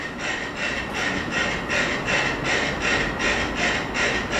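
A few dozen mechanical metronomes on a shared platform ticking almost in unison, about four clicks a second: the metronomes have synchronised.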